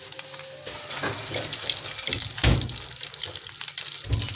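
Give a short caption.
Egg-coated potato cutlets shallow-frying in hot oil in a steel pan: steady sizzling with many small crackles and pops. A few knocks of a fork against the pan as more cutlets go in.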